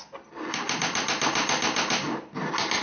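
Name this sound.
steel balls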